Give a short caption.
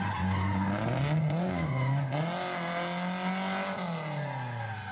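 Car engine driven hard, its revs rising and falling again and again as it is thrown through a cone slalom.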